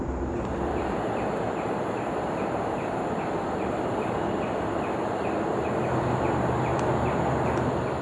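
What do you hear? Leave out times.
Outdoor ambience.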